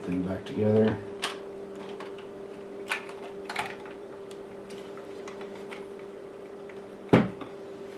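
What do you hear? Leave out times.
AA batteries snapped into a KX3 transceiver's battery holder and its plastic case handled and closed: a series of clicks and knocks.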